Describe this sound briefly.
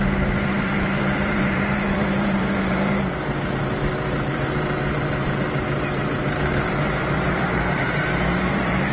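New Holland TD85D tractor's diesel engine running steadily as the 4x4 tractor drives over rough, uneven ground.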